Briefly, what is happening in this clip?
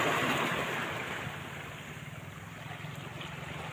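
Small sea waves washing in over a rocky shore, with three louder surges of breaking water, the last cut off short, over steady wind on the microphone.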